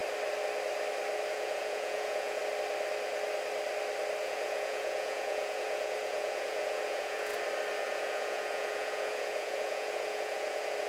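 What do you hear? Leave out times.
Steady mechanical whir made of several held humming pitches.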